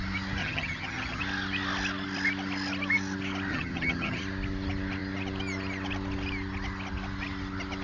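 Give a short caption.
A large flock of red knots calling at once, a continuous chatter of many short overlapping calls, with a steady low hum underneath.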